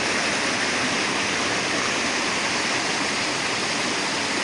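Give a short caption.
Water of a rocky stream cascading and splashing over boulders: a steady, even rush of water.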